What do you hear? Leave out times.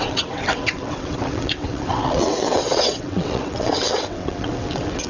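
Noodles being slurped from a bowl of bún bò, about seven short, loud, hissing slurps, with chewing and small wet mouth clicks between them.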